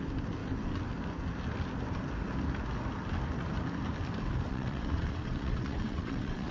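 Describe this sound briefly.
Electric pottery wheel running with a steady low hum while a sharp trimming tool shaves clay from the underside of a spinning dinner plate, a continuous scraping hiss, as the plate's foot is trimmed.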